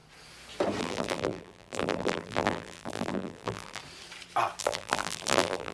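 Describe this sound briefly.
Wooden desk drawer being searched: thunks and knocks of the drawer and things in it, with papers shuffling, in several separate bursts.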